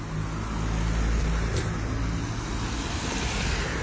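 Street traffic: a car engine running close by, with the hiss of tyres and road noise, swelling about a second in.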